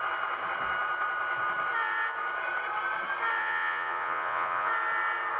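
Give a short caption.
Train horn sounding a steady multi-note chord.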